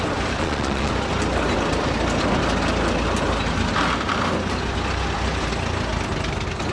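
Petrol-engined narrow-gauge locomotive running along the track, heard from the cab: a steady low engine drone with rattling and clatter from the running gear, and a brief higher tone about four seconds in.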